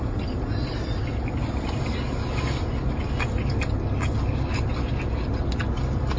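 A person chewing a mouthful of spicy crab sushi roll, with small soft clicks of the mouth, over a steady low hum of the car cabin.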